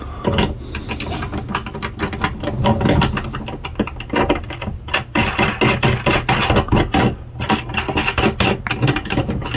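Light, rapid metal clicks and clinks of a nut being turned by hand onto a bolt on a steel antenna mounting bracket, with the small hardware being handled against the bracket; the clicking is busiest from about five and a half to seven and a half seconds in.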